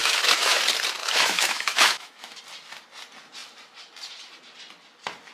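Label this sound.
bread bag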